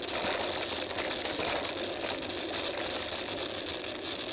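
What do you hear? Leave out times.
Mountain bike rolling fast over a dirt and gravel forest track: a steady, loud rush of wind on the microphone and tyre noise, with many small rattles and knocks from the bumpy ground.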